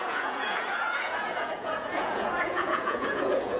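Audience laughing and chattering over one another in a steady din of many voices: a crowd's reaction to a joke.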